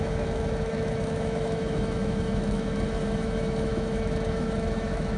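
Dazzini TCI260VH rail-mounted quarry chain saw running steadily as its chain arm cuts vertically into the ground: an even machine drone with a constant whine.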